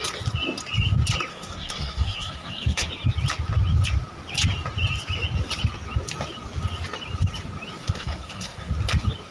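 Footsteps of people walking on a concrete path, heard as irregular soft thumps about twice a second with scattered scuffs and clicks, while birds chirp faintly in the background over a faint steady high tone.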